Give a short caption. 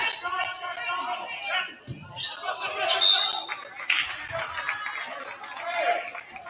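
Basketball dribbled on a hardwood gym floor in a large hall, the bounces coming as short sharp knocks among shouting voices from players and the crowd.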